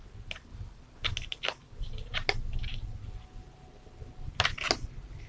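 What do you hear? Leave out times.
Handling noise: irregular clicks, taps and rustles of a plastic lid being turned over in the hands close to the microphone, over a low rumble.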